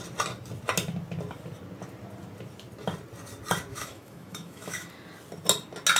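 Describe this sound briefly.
Steel spoon scraping and clinking against the inside of a stainless steel pot, working the dried cream off the pot's sides into thickened rabri. The scrapes come irregularly.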